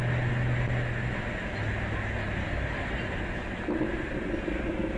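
Steady road noise of a car driving on a snowy highway, heard from inside the cabin: a hiss of tyres with a low engine hum that drops slightly in pitch about one and a half seconds in.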